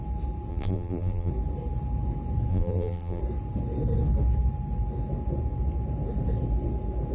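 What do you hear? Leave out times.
Cabin sound of a Moscow Central Circle electric train (Lastochka) running along the track.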